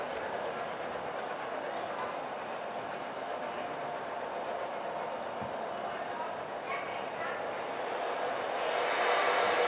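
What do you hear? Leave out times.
O-scale model passenger train running past on the layout track: a steady rolling rumble of metal wheels on rail, with background voices of people in the room.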